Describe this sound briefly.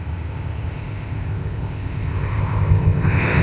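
Steady low engine rumble, with a vehicle passing close by.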